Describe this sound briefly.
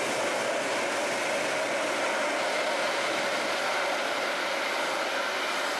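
Light rail train pulling out of an underground station into the tunnel: a steady, loud rumble of steel wheels on rail with a droning hum, echoing off the station walls.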